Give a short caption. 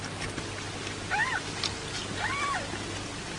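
Six-day-old kitten giving four short, high-pitched, arching mews while its mother cat licks and washes it.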